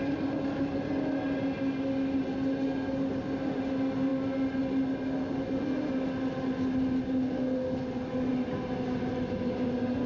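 Passenger train coaches rolling past on the track: a steady rumble with a strong, even hum that sinks slightly in pitch over several seconds.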